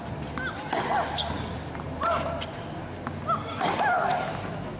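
Tennis rally on a clay court: a ball struck by rackets four times, about a second and a half apart. Each sharp hit comes with a short grunt from the player.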